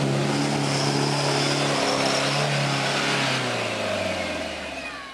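Troller 4x4's diesel engine revving under load as it pulls through deep mud, holding a steady note. Near the end the revs drop and the sound fades, then cuts off suddenly.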